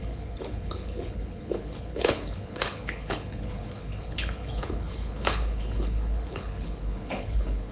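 Close-miked mukbang chewing of soft maize dhido with curry: irregular wet mouth smacks and small clicks, along with fingers squishing the dhido in the plate.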